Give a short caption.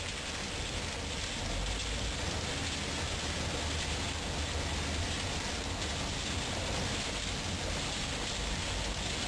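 Asphalt plant drying drum and its feed conveyor running, a steady mechanical rumble with a hiss.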